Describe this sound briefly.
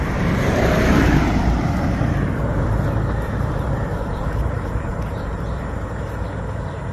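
A road vehicle passing close by.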